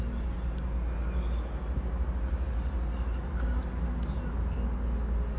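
Steady low rumble with a faint background hiss and no distinct events.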